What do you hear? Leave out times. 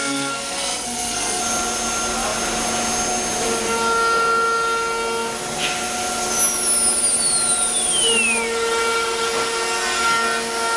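CNC router's electric spindle running with a steady high whine as the bit cuts wood.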